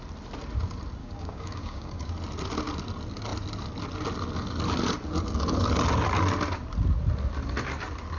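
Kick scooter's wheels rolling and scraping over asphalt, getting louder and peaking about five to six seconds in as the rider passes close by, with scattered small clicks and a low rumble underneath.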